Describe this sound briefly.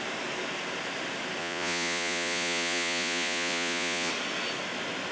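Scotchman GAA-600 CNC upcut non-ferrous circular cold saw running an automatic cycle: a click.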